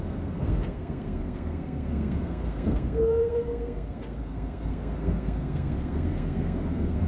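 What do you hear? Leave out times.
Volksbus 17.230 OD bus's diesel engine idling steadily with a low rumble.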